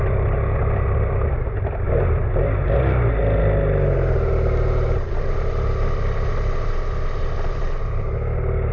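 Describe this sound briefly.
BMW F800GS parallel-twin engine running at low speed, its pitch rising and falling with the throttle.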